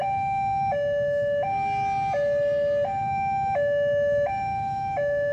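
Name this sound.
level crossing alarm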